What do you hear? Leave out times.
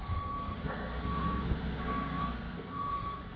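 A box truck's reversing alarm beeps at a steady pace over the low running of its diesel engine as the truck backs toward a ferry's loading ramp.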